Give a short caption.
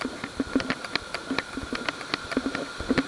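Footsteps rustling through leaf litter and undergrowth at a walking pace, a dense run of small irregular rustles and clicks, over a faint steady high tone.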